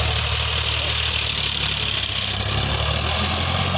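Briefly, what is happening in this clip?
Sonalika DI 750 tractor's diesel engine running steadily as it pulls a trailer loaded with soil.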